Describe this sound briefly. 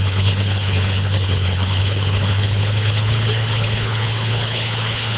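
A Suzuki Vitara (Escudo) 4x4's engine driving off-road.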